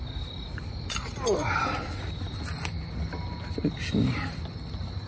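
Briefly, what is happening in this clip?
A cloth wiping and rubbing a removed brake caliper, with a few light clicks and knocks as the metal caliper is handled, over a faint steady high-pitched tone.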